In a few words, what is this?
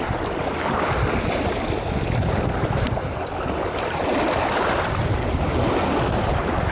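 river water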